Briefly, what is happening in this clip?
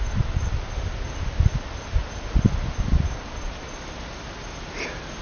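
Crickets trilling in one steady high-pitched tone.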